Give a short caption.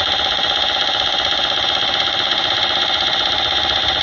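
Simulated diesel truck engine running steadily from the sound unit of a radio-controlled Tamiya Knight Hauler, rebuilt as a Mack Titan, while it drives under load.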